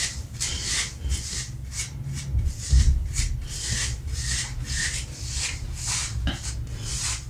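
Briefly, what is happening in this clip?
Hairbrush strokes sweeping hair up toward the crown.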